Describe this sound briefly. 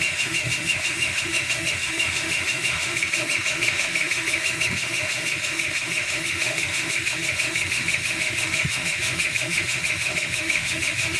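A 1610 CO2 laser cutting machine at work on MDF: the laser head's stepper-driven gantry stuttering through quick engraving moves over a steady hiss and hum.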